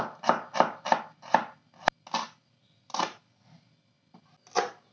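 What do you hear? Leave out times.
Kitchen knife cutting on a plastic cutting board.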